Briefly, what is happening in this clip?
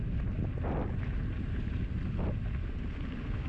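Steady rushing wind on the microphone mixed with tyres rumbling over a dirt road on a fast descent.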